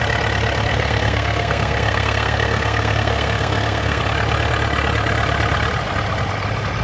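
Ursus C-360 tractor's diesel engine running steadily at low revs, with a second tractor engine running close by; the low note shifts a little about five and a half seconds in.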